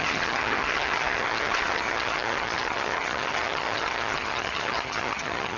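Audience applauding, starting suddenly and slowly dying away.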